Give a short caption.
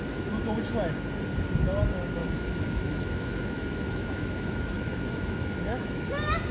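Blower fans of inflated lawn inflatables running steadily, with a thin steady whine over a low rumble.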